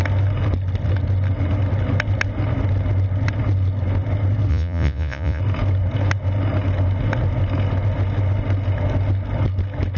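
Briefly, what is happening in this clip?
Steady low rumble of wind and road vibration picked up by a seat-post-mounted GoPro camera in its housing while a bicycle rolls along a concrete sidewalk, with scattered small knocks throughout.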